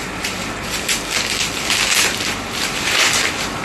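Handling noise from a pair of new sneakers turned over in the hands above their cardboard box: irregular rustling and crackling, with one louder crackle about three seconds in.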